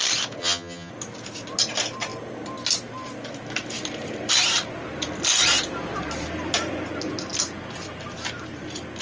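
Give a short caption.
Cordless drill/driver run in many short bursts, spinning nuts off the studs of an engine case, with sharp metallic clicks between the runs.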